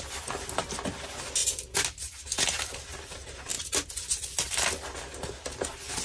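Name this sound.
gym chalk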